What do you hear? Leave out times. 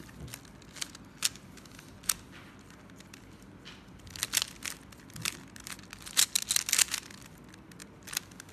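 A 3x3 speedcube being turned fast.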